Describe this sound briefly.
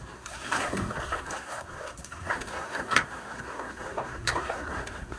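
Water being splashed and thrown by hand against a backhoe's front grille and bodywork, with many short splashes over steady trickling and dripping.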